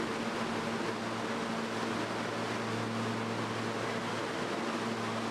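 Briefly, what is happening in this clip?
Stationary New Technology subway train standing at the platform with its doors open: a steady rush of ventilation and auxiliary equipment over a constant low hum.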